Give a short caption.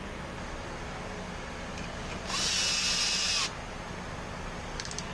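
Compact cordless drill/driver with a T25 Torx bit running screws into a pole saw's gearhead housing.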